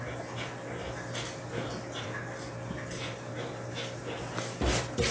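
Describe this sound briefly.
Pencil on paper: faint scratching and erasing.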